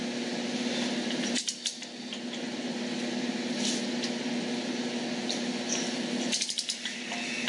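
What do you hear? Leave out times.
Torque wrench and socket tightening a Trail Gear chromoly spindle nut on a Toyota Land Cruiser 80-series front hub: scattered metal clicks and clinks.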